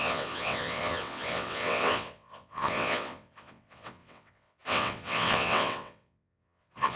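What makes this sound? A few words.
power drill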